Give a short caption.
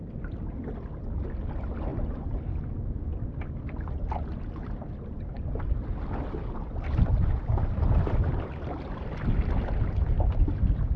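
Water sloshing and splashing around a one-person outrigger canoe (OC1) hull as it is paddled.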